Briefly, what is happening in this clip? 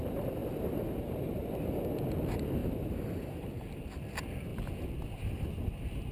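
Wind buffeting the microphone of a camera on a moving road bicycle.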